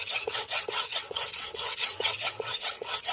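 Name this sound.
knife sharpening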